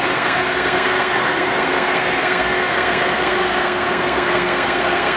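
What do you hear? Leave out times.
Steady mechanical drone of engines running, a constant hum over an even rushing noise that does not change.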